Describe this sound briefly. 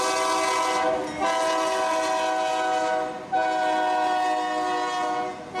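Freight locomotive's air horn sounding a string of long blasts with short breaks as a coal train goes through a grade crossing.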